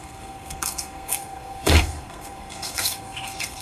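Scissors snipping paper in a few short, quiet cuts, with one sharper, louder snip or click about two seconds in, then soft handling of paper pieces.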